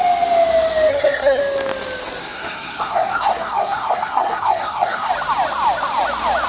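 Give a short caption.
Fire engine sirens turning out.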